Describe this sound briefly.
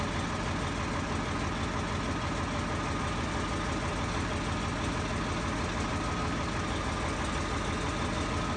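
The engine of a Morbark 1300A tub grinder running steadily.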